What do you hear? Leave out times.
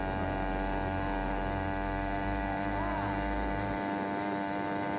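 BBR Tuning 66/80cc two-stroke motorized-bicycle engine running at a steady cruising speed under way.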